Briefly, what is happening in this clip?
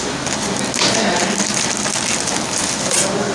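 Foil Yu-Gi-Oh! booster-pack wrappers crinkling and rustling as packs are pulled from their cardboard box and set on the table.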